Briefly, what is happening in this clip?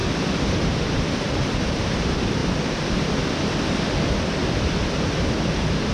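Waterfall rushing: a steady, unbroken noise of falling water.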